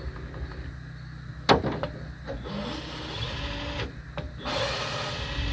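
A valve being lapped into its seat on a Detroit DD15 cylinder head: gritty rasping of lapping compound as the valve is turned against the seat, louder and steadier in the second half, with a sharp tap about one and a half seconds in.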